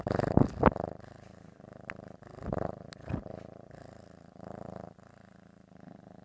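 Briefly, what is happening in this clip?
Siamese cat purring close up, a steady low rumble.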